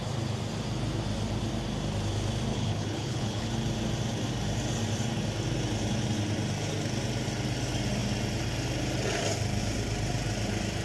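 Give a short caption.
Riding mower and tow-behind rotary mower, both small engines running steadily under load as they cut long grass.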